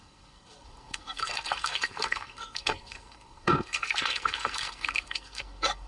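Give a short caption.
Water splashing and sloshing in a plastic bucket as ceramic tiles are dipped and washed, with hard clinks and knocks of tile against tile and the bucket.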